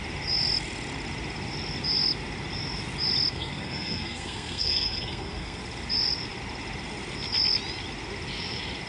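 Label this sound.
insect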